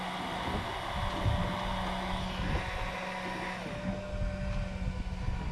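Boat engine running steadily at idle, a constant low hum, with wind and water noise around it.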